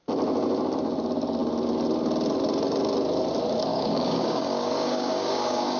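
Electric bench grinder running with a steady motor hum, a small steel knife blade being ground on its stone wheel with a hissing scrape. The sound starts suddenly just under half a second in.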